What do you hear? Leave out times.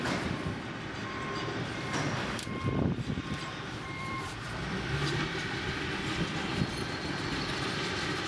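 Heavy equipment running with a steady rumble, and a reversing alarm beeping at intervals through the first part.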